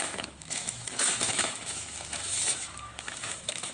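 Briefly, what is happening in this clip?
Crumpled paper and plastic courier mailers crinkling and rustling as they are handled and shifted, in irregular bursts.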